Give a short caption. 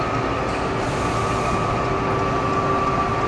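Engine lathe running with a long metal shaft turning in it: a steady mechanical hum with a faint steady whine.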